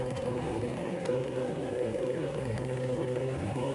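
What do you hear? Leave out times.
A car engine running.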